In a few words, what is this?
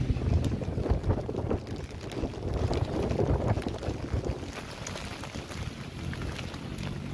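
wind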